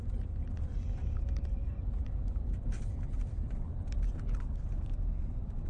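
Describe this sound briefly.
Steady low rumble of a moving road vehicle heard from inside, with a few light clicks and rattles.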